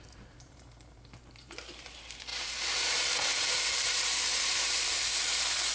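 Walleye fillets frying in butter and bacon grease in a cast iron skillet. The sizzle is muffled at first, then turns loud and steady just before two and a half seconds in as the steel melting dome is lifted off the pan, with one light clink soon after.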